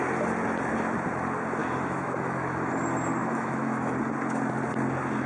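City street traffic: a steady road-noise hiss with the low, even hum of vehicle engines running nearby.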